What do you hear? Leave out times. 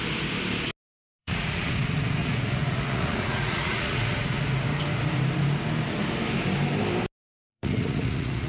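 Road traffic going by on wet asphalt: diesel trucks and cars passing with engine drone and tyre hiss, broken by three short gaps.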